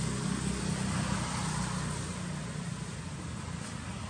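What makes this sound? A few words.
vehicle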